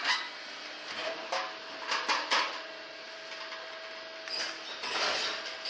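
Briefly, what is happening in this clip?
Tube expanding and crimping machine for aluminium ladders at work: sharp metal clanks and knocks.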